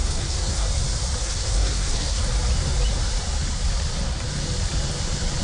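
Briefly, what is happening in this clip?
Wind rumbling on the microphone of a bike-mounted action camera while riding.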